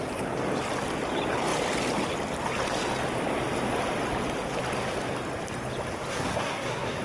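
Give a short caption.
Steady wash of calm shallow sea water with some wind.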